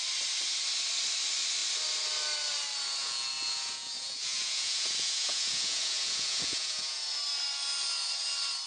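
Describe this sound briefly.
Handheld electric angle grinder with a thin cutting disc cutting through a metal bar. The motor's whine dips in pitch as the disc bites and rises again as it eases off.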